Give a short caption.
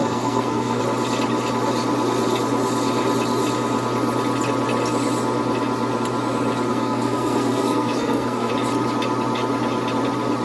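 Metal lathe running with its chuck spinning: a steady motor and gear hum with an even whine, and faint light ticks scattered through.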